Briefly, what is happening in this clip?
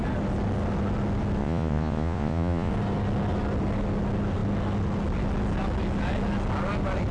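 Loud, steady engine and propeller drone heard inside the cabin of a skydiving jump plane in flight.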